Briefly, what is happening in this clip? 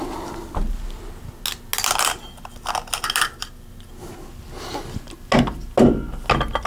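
Steel gear-train parts of a 10R140 automatic transmission clinking and knocking as a planetary ring gear and sun gear assembly is set down onto the drum stack.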